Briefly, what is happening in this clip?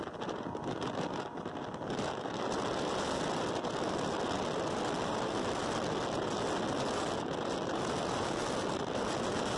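Steady rush of wind and road noise from a car driving at speed alongside the train.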